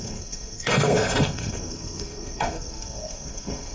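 A metal spatula and baking tray clanking in an oven: a light knock at the start, a sharp clank with a brief scrape about a second in, and another knock near the end. A steady high-pitched chirring of crickets runs underneath.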